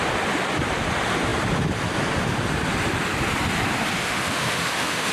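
Flash flood of muddy water laden with hail slush rushing down a canyon wash: a loud, steady rush of turbulent water.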